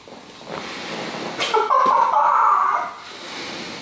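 A woman's pained whimpering moan, about a second long, starting about two seconds in, drawn out by firm hand pressure into tense back muscles.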